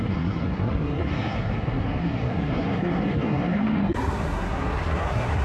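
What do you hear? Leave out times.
Twin-engine jet airliners on final approach, their engines giving a steady rushing noise.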